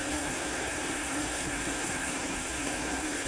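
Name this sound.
hot air station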